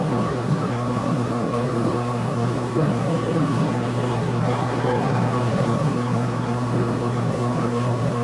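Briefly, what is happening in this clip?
Steady background hum and hiss with a faint constant high tone, and no distinct handling sounds: room tone.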